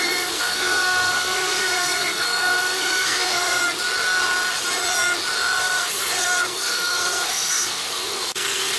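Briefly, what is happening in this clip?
An electric power tool working wood, running with a steady whine.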